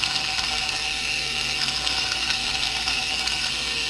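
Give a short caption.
Maxtor 8051A 41 MB hard drive running, with a steady spindle whine and bearing noise; the owner says the bearings aren't very good. Over this come stretches of fast, rattling head-seek clicks, broken by short pauses, as the drive is read while Windows 95 boots.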